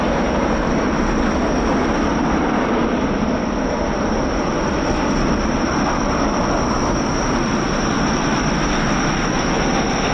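Boeing 757 freighter's Rolls-Royce RB211 jet engines running steadily as the aircraft rolls along the ground: a loud, even roar with a steady high whine over it.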